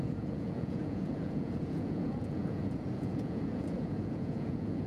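Steady low rumble of engine and airflow noise inside the cabin of an Airbus A320 in flight on approach, with its IAE V2500 turbofans running.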